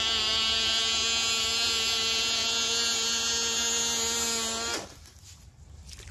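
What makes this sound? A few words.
model boat engine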